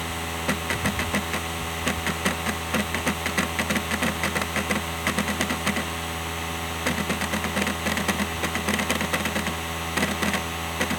Sound effects > Objects / House appliances
DOS on a laptop copying files from a CD disc, the rhytmic clicking making it sound more like a server. Recorded with my phone.
cd, click, computer, disc, disk, drive, dvd, machine, motor, pc, server